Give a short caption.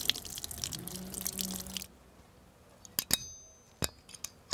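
Running tap water and wet sanding of a metal spoon-lure blank with fine sandpaper.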